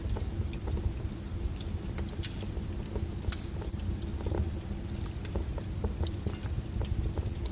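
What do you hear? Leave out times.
Wood fire crackling: irregular sharp pops and snaps over a low, steady rumble of burning.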